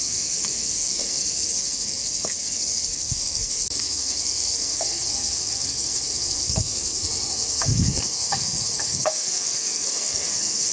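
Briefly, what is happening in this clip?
A steady, high-pitched insect chorus, with scattered short clicks and taps of a knife on a wooden cutting board as raw beef ribs are cut apart.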